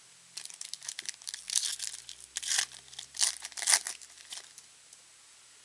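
Clear plastic wrapper of a trading-card pack being torn open and crinkled: a run of crackles starting about half a second in, loudest around three to four seconds, dying away before the five-second mark.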